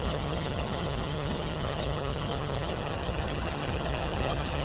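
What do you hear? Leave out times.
Shallow stream rushing over rock ledges and through small rapids: a steady, even rush of water.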